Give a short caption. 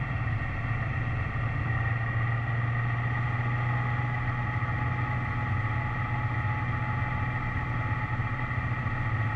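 Motorcycle engine running under way, heard from on the bike.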